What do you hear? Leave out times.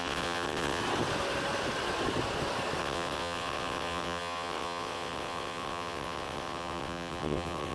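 A truck's diesel engine idling steadily, with a few light knocks along the way.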